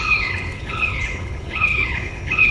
Soundscapes > Nature
Hot summer woods hawk Deer snort Little Grassy RTR Trail July 2 2025
A busy recording made in heavy woods of the Crab Orchard National Wildlife Refuge in southern Illinois, on Wednesday July 2 2025. Like most deciduous forests in the northern hemisphere, summer is when the majority of birds are the warblers and other migrants that live in central America and the Caribbean in winter. During summer, these birds invade these full-of-food forests to gorge on insects and raise a family. For those of you interested in the names of some of the birds that you hear on this audio clip, they are, in no particular order: Indigo Bunting, Eastern Towhee, Red-Shouldered Hawk, Red-Eyed Vireo, Blue Jay, Acadian Flycatcher, and a Hooded Warbler. Also noteworthy in this recording occurs at 40 seconds in, 44 seconds in and again at 52 seconds in. These are the times a male Deer expresses his unhappiness at my being there.! Startled me as I stood there surrounded by thick forests. But, after all, I was in his living room. Recorded with Sound Devices 702 audio recorder.
Birds, Forest, Nature, naturesound, Summer